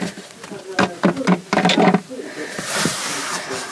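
Plastic toy figures handled on a wooden shelf: a few soft taps and knocks, then a soft rustling hiss about two and a half seconds in.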